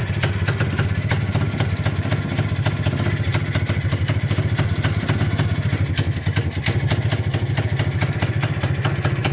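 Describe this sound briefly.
1966 Jawa motorcycle's two-stroke engine idling steadily with a fast, even beat.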